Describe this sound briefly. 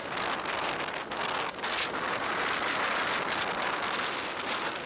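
A snowboard sliding and scraping over packed snow, with wind rushing past the camera. It starts with scattered short scrapes.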